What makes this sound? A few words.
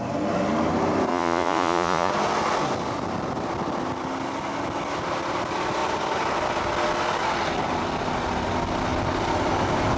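car engine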